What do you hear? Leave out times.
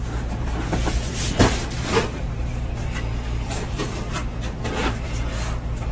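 Soft handling noises of objects being moved about on a table: scattered light rustles and knocks.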